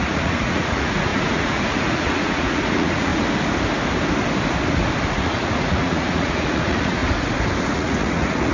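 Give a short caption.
Ocean surf washing and breaking steadily.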